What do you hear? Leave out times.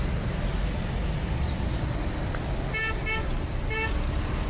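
Mixed city road traffic passing close by: cars, motor scooters and auto-rickshaws with a steady rumble of engines and tyres.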